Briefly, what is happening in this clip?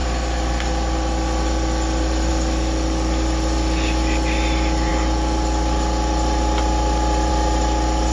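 Steady electrical hum, with a couple of light taps later on.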